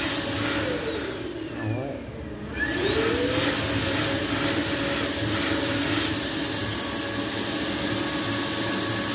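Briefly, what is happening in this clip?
Bradley Advocate's built-in hand dryer blowing: a steady rush of air over a motor whine.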